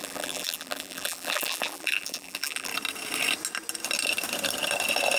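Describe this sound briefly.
Irregular light metallic clicks and clinks of a screwdriver working the small screws of an avionics control panel's case, mixed with the knocks of the case being handled and turned over.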